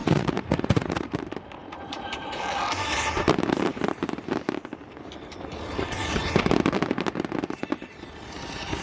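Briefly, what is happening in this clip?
Fireworks barrage: many shells and mines going off at once.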